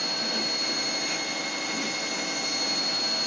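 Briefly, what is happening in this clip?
3D printer running a print.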